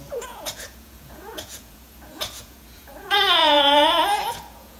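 English bulldog whining: a couple of faint short whimpers, then about three seconds in a loud, drawn-out whine of over a second that dips in pitch and rises again. An attention-seeking whine from a dog pouting for play.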